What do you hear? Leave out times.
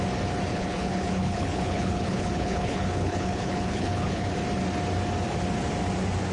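Steady drone of running chiller-plant machinery.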